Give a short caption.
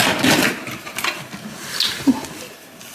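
Cardboard box flaps being pulled open and the packaging handled.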